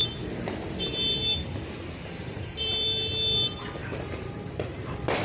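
A horn tooting in three short blasts, the last the longest, followed near the end by a single sharp firework bang.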